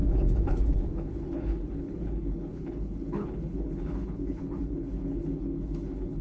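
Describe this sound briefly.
Steady low rumble and hum of a moving ropeway cabin.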